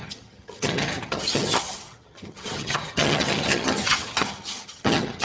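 Sheet-metal door rattling and banging as it is knocked on and then opened, with a scrape near the middle and a loud bang a little before the end.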